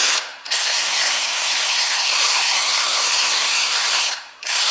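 Hand ratchet on a long extension clicking steadily for about three and a half seconds as it backs out a small T25 Torx bolt, with a short burst of ratcheting at the start and another near the end.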